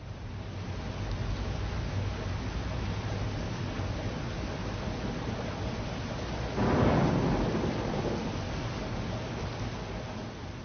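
Steady rushing noise like rain, fading in at the start, with a louder swell of noise about six and a half seconds in that then eases off toward the end.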